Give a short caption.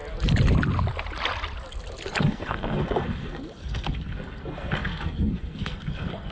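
Canoe paddle strokes: the blade splashing and dripping in lake water, with uneven small splashes and knocks.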